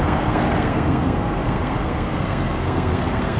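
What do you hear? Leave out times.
Busy city street traffic: cars and buses running and passing in a steady rumble.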